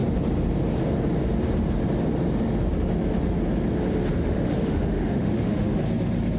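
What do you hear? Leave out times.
Steady road and engine noise inside a moving car's cabin, with a steady droning hum.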